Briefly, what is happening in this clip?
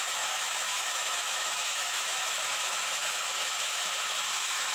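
Hot oil sizzling steadily around a whole chicken frying in a stainless steel pot.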